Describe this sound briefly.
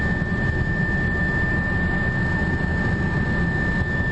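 Helicopter cabin noise in flight: the rotor and engine drone steadily, with a steady high whine running over it.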